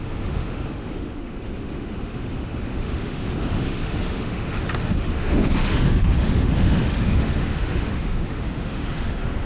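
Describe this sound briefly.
Wind rushing over the camera microphone in paraglider flight.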